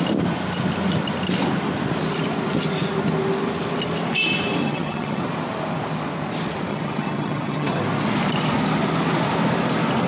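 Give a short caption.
Keys jangling and small objects clattering as they are handled.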